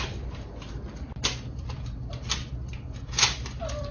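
A metal spoon tapping and scraping against a plastic blender jar as a wet ground-meat mixture is scooped out: five short, sharp clicks about a second apart, the loudest about three and a half seconds in.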